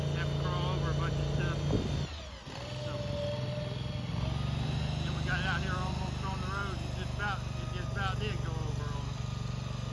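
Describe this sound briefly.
A vehicle engine running steadily.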